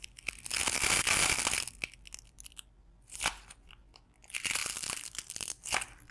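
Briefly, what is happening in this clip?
Hands crushing a white clay figure with a hardened outer skin.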